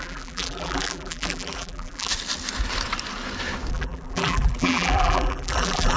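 Rubbish being rummaged through by hand in a dumpster: scattered rustles and knocks, then a louder continuous rustling noise from about two-thirds of the way in.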